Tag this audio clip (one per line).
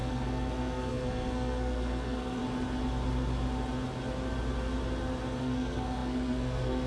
landscaping
engine
cutter
machines
motor
lawn
lawnmower